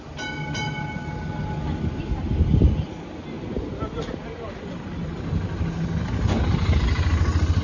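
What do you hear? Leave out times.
W-class electric tram running along street track.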